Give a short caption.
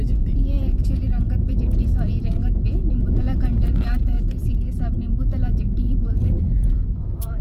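Steady low rumble of a car driving, heard from inside the cabin.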